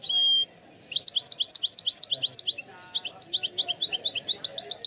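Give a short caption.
European goldfinch singing: fast runs of high twittering notes broken by short pauses.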